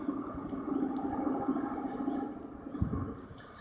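A short freight train led by two EMD GP38-2 locomotives rolling away, a steady rushing rumble that fades near the end. A brief low thump about three seconds in.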